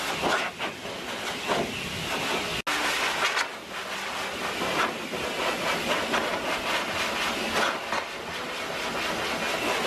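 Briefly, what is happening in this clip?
A high-velocity dog dryer blowing: a loud, steady rush of air whose level wavers as it is moved over the coat, blowing out the loose undercoat.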